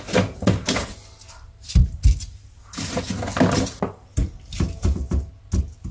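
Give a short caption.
Wooden spatula knocking and scraping in a stainless steel frying pan while onion and garlic fry, a run of sharp clacks.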